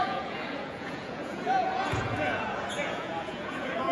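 Gym crowd voices and chatter, with a basketball bouncing once on the hardwood floor about two seconds in.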